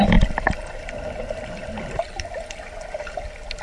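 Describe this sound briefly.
Muffled underwater water sounds picked up by a camera in its waterproof housing: swishing and gurgling water over a steady hum, with a few louder gurgling surges.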